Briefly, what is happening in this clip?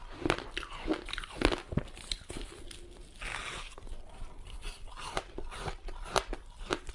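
Close-miked biting, crunching and chewing of frozen passion-fruit ice: a dense, continuous run of sharp cracks and crunches as the hard ice pieces break between the teeth.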